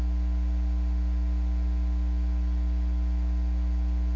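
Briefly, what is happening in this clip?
Steady low electrical mains hum, a constant buzz with fainter higher overtones, unchanging throughout.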